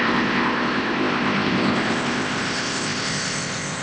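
Container freight train rolling past: steady rumble and hiss of the wagons' wheels on the rails, easing slightly near the end.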